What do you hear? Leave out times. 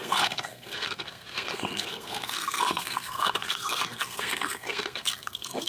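Powdery refrozen ice being crunched and chewed, a steady run of irregular crisp crackles and crunches.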